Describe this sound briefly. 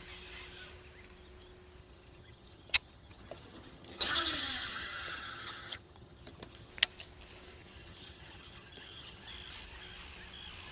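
A fishing cast with a reel. A sharp click.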